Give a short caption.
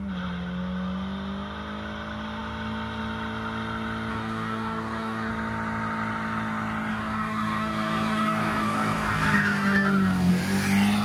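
1993 Mazda Miata doing a burnout.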